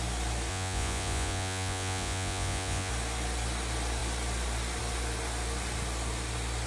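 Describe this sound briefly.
ZYJ-620 cable clip and nail assembly machine running, its vibratory bowl feeders giving a steady mechanical hum.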